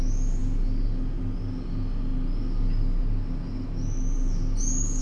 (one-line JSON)
{"title": "El Barri Gòtic, Barcelona, Spain - Airco Resonance", "date": "2000-08-13 14:05:00", "description": "Airconditioning from the Ajuntamento resounding in courtyard. Swallows.\nTelinga stereo mic without reflector", "latitude": "41.38", "longitude": "2.18", "altitude": "30", "timezone": "Europe/Madrid"}